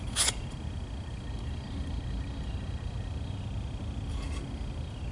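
Two quick brushing swipes of a hand across a wooden board, clearing dust off a filled patch, about half a second apart; then only a faint steady hum.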